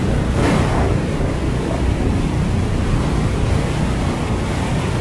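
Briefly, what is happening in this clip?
Stormy sea: a steady rush of waves and wind.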